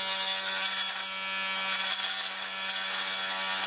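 Milwaukee 18-volt cordless oscillating multi-tool running with a wood blade, cutting through a plastic license-plate light housing: a steady buzz with the rasp of the blade in the plastic.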